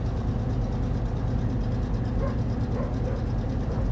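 Ural 375D truck's ZIL-375 V8 petrol engine idling steadily, warming up on its first run after winter.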